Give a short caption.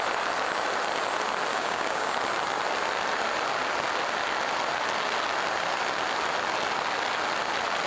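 FPV Raptor RC plane's electric pusher motor and propeller running at steady cruise, with wind rushing over the onboard camera. It is an even rushing noise with a thin, high, steady whine above it.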